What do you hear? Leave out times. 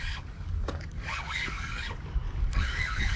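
Wind rumbling on the microphone.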